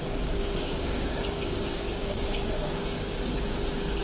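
Aquarium air-pump bubbler and filter running: a steady bubbling, trickling water sound with faint pops, over a steady low hum.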